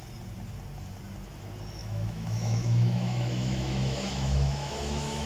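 Low rumble of a motor vehicle engine, swelling about two seconds in and easing off somewhat near the end.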